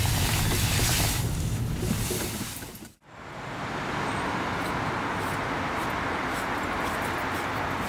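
Steady engine and road rumble heard inside a moving car's cabin. About three seconds in, it fades out and gives way to a steady hum of outdoor traffic.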